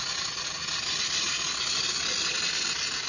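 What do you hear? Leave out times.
Compressed-air underbody coating gun spraying a textured body coating from a screw-on can.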